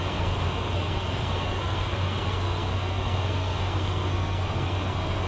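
Steady cockpit noise of a Learjet 60XR business jet in flight on descent: an even rush of airflow with a constant low hum underneath.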